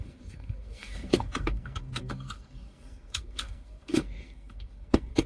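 Car seat belt being pulled out and drawn across the passenger seat, giving an irregular string of sharp clicks and rattles from the metal latch plate and buckle hardware over a low steady rumble.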